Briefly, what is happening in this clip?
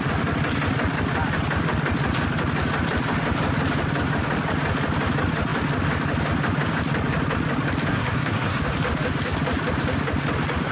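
HINOTA two-wheel walking tractor's single-cylinder diesel engine running steadily with a fast, even knocking beat.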